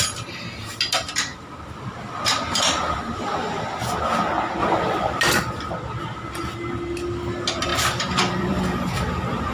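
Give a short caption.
Metal tools and parts clinking and knocking now and then.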